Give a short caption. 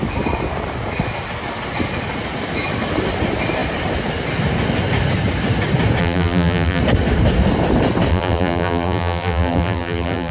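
NJ Transit electric commuter train rolling past on a far track, a steady low rumble of wheels on rail with fine clickety-clack.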